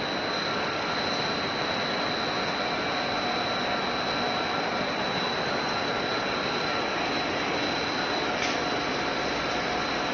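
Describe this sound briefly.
Plastic pipe extrusion line running.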